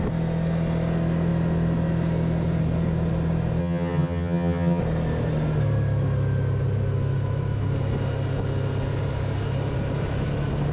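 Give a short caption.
Kawasaki Teryx4 side-by-side's V-twin engine running steadily as it drives along a dirt trail.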